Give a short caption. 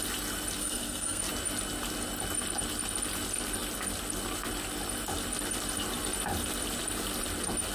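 Tomato sauce with sliced vegetables simmering softly in a frying pan, with a few faint clicks and scrapes as a slotted spatula stirs it.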